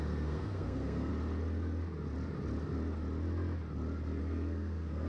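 Yamaha Kodiak 450 ATV's single-cylinder four-stroke engine running steadily under load as the quad drives through standing water on a muddy track, with water sloshing and spraying against it. The sound drops out for an instant at the very start.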